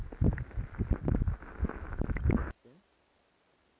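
Muffled underwater rumble of river water moving around a submerged camera, with several dull knocks. It cuts off abruptly about two-thirds of the way through.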